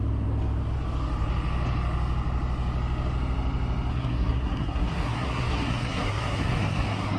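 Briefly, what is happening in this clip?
Boat's inboard engine running steadily at idle.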